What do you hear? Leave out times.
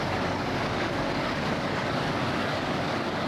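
River water rushing steadily over a low-head dam's spillway and churning into whitewater below.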